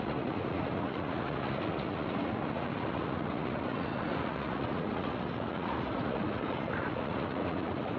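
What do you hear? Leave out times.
Norfolk Southern intermodal freight train's double-stack container cars rolling past steadily: a continuous noise of steel wheels on rail, with no horn or engine standing out.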